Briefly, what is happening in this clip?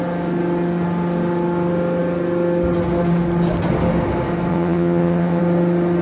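Hydraulic pump of a scrap metal baler running with a steady hum, as the press pushes a compressed bale of metal turnings out of its chamber.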